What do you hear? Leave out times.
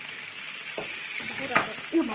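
Fish pieces frying in oil in a steel kadai, a steady sizzle.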